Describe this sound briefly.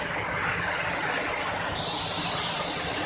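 Rubber masterbatch compounding machine running: its large electric drive motor, gearbox and processing line make a steady mechanical running noise.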